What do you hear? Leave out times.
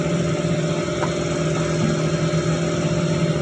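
Hitachi Zaxis 210-5G excavator's diesel engine running steadily.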